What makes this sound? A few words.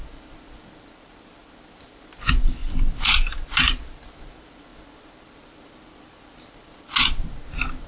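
computer mouse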